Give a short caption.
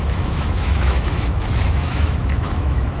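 Footsteps on paving stones, irregular short scuffs and clicks, over a steady low rumble.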